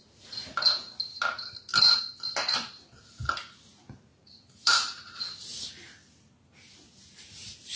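Plastic bottle cap clicking and clattering on a hard tile floor as a kitten bats it around: a string of sharp, irregular taps with a short ringing tone.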